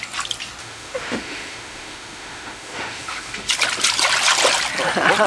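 A baby's hands and feet paddling and splashing in the shallow water of a plastic kiddie pool: light trickling splashes, quieter through the first half and livelier from about three and a half seconds in.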